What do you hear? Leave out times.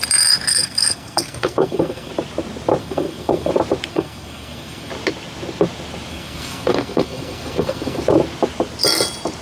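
Plastic raised-bed self-watering tray being screwed down with large screws: irregular clicks and knocks from the screws and plastic parts, with a few longer scraping rustles.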